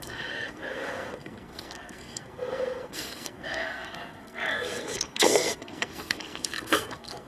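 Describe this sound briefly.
Close-miked eating of beef bulgogi hot pot: wet chewing and slurping noises with breathy puffs, coming in separate bursts.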